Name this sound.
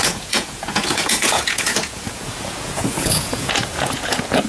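handling noise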